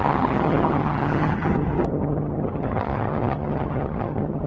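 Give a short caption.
Steady wind noise on the microphone.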